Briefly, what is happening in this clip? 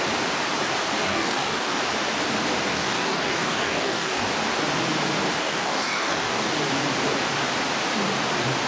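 Steady rushing of the underground stream running through the limestone cave.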